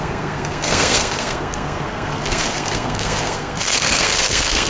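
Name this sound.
plastic packaging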